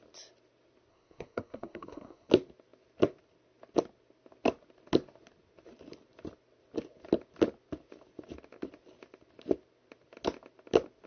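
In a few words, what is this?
slime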